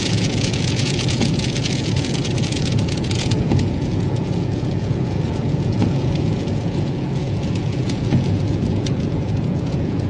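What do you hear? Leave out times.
Car cabin noise while driving on a wet highway: a steady low road rumble with the hiss of tyres on wet pavement and rain on the car.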